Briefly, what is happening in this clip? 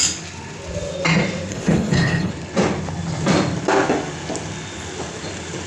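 A spoon stirring sauce-coated macaroni in a metal pan on a lit gas stove. Irregular scrapes and clinks of the spoon against the pan run over a low sizzle.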